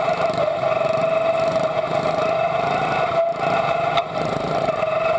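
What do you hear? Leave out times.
Quarter midget's Honda single-cylinder four-stroke engine running steadily at low speed, with the engines of the cars packed around it. The pitch wavers slightly, and the sound is steady and loud throughout.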